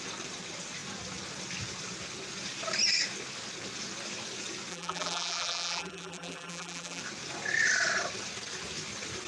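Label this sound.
parrot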